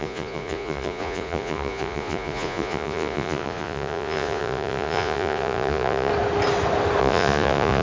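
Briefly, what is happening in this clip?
750 mm narrow-gauge steam train (locomotive 99 1749) passing close by. First comes the fast, even beat of the locomotive working under steam with a steady tone above it.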